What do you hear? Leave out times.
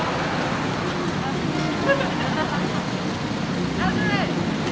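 Street noise with a car going by and faint voices in the background.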